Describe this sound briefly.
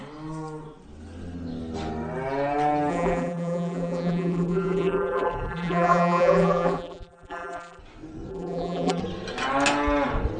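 Several cows mooing over and over, long drawn-out calls that sometimes overlap.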